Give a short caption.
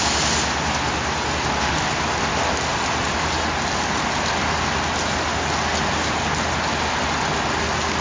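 Electric arc working the viaduct's structural steel, throwing sparks.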